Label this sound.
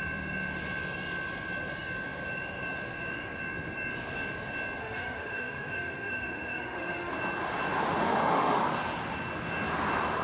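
crossing bell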